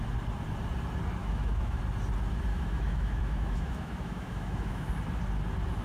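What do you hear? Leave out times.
CrossCountry Voyager diesel multiple unit's underfloor engines idling while the train stands at the platform: a steady low rumble.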